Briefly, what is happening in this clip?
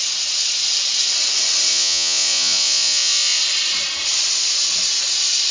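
Steam locomotive 1067 of the Brünig line hissing steam as it pulls slowly away from the platform.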